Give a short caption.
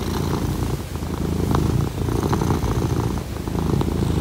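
Munchkin cat purring faintly and steadily.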